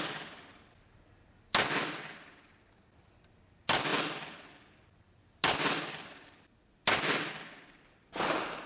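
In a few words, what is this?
pistol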